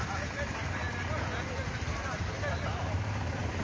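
Indistinct voices talking a little way off, over a steady low rumble.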